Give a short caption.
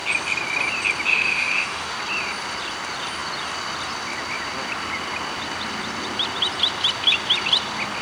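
Small birds chirping faintly in quick series of short, high notes, coming in several bursts over a low steady outdoor background.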